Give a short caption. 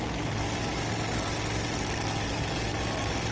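Supercharged engine of a light modified pulling tractor idling steadily, without revving.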